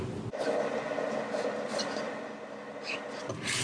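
Pencil drawing a line along a ruler on paper: a faint, steady scratching. Near the end comes a brief, louder rush of noise.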